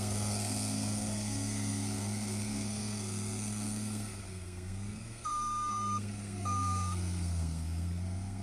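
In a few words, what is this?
track loader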